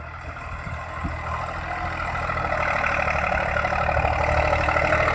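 Massey Ferguson 260 tractor's diesel engine working under load as its front blade pushes sand, a steady engine note that grows gradually louder.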